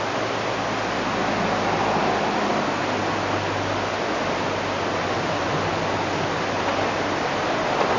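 Steady rushing background noise, with a faint low hum underneath from the 115 series electric train approaching in the distance; it grows slightly louder toward the end.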